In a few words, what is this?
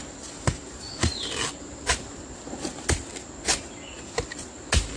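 machete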